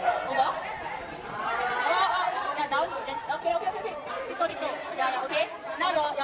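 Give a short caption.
Several young people's voices talking over one another: overlapping chatter with no single clear speaker.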